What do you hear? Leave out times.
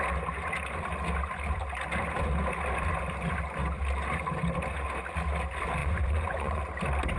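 Optimist dinghy sailing in a fresh breeze, heard from a camera fixed in the bow: water splashing and gurgling against the hull, with irregular small slaps, over a steady low rumble of wind on the microphone.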